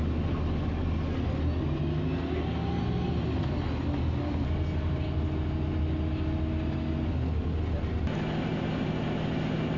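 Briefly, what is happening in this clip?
City bus engine heard from inside the passenger cabin, a steady low drone whose pitch rises and falls as the bus changes speed.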